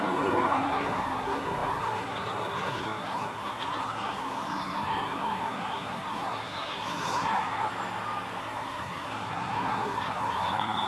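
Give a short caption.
Diesel train engines running at a distance: a steady drone that swells and shifts in pitch several times.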